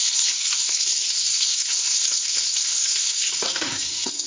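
Boneless milkfish (bangus) frying in hot oil in a pan under a partly lowered lid: a steady sizzle with many sharp crackling pops of spattering oil.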